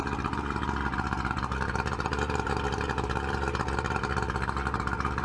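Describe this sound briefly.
Old Johnson two-stroke outboard motor idling steadily on its trailer, run out of the water with a garden hose feeding its cooling intake.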